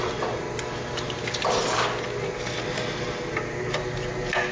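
Small clicks and scraping rattles of a wiring harness plug being handled and fitted to a Detroit Diesel 60 Series engine's ECM, with one sharp click near the end, over a faint steady hum.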